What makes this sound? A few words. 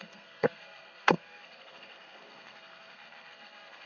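keyboard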